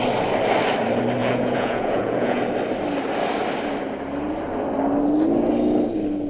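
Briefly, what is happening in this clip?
Audi S3's turbocharged 2.0-litre four-cylinder engine revving up and down as the car slides on a snow-covered track, with a rush of tyre and snow noise.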